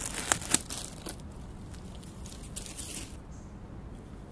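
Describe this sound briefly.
A coyote nosing and pulling at a clear plastic bag: the thin plastic crinkles and rustles in irregular bursts.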